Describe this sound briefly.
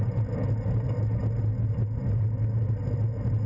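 Loud, steady rumble of wind and road vibration picked up by a handlebar-mounted GoPro Hero 2 as the bicycle rolls along on asphalt, with a deep low hum throughout.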